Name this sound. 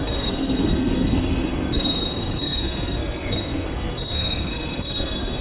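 wind chime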